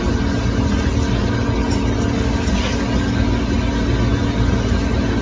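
A steady low mechanical hum with a few faint ticks.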